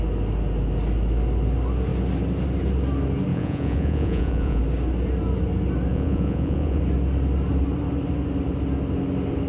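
Inside a moving NefAZ-5299 city bus: steady engine drone and road noise through the cabin. The deepest part of the hum fades about seven and a half seconds in.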